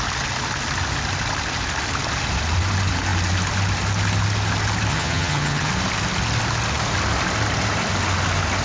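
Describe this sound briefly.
Small pond waterfall splashing and trickling steadily into the pool.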